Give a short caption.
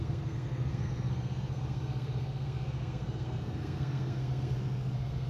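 Cabin sound of a 2019 New Flyer XD60 articulated diesel bus driving at speed: a steady deep engine and drivetrain hum with road noise.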